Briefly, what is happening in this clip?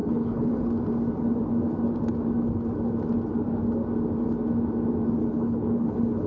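Cabin noise of a Boeing 737 MAX 8 taxiing, heard from a window seat over the wing: its CFM LEAP-1B engines running at low taxi power, a steady hum with a low drone, and a few faint ticks.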